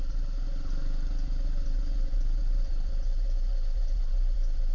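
Motorbike engine idling steadily, a rapid even putter with a low rumble.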